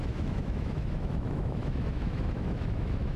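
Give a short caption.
Steady wind rushing over the microphone of a camera riding on a radio-controlled Twin Otter model plane in flight. The rush is even and heaviest in the low end.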